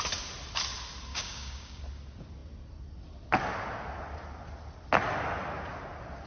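Sharp cracks and thuds of rifle drill by an honor guard, with rifles struck and slapped and boots stamped: three quick strikes about half a second apart, then three heavier strikes each leaving a long echo that dies away over more than a second.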